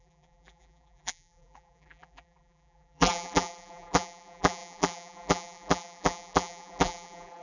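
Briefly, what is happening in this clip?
A few metallic clicks from handling an FMK 9mm pistol.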